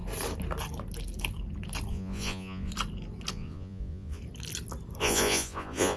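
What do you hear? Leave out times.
Fingers squishing and mixing cooked rice into curry gravy on a steel plate: a continuous run of small wet clicks and smacks.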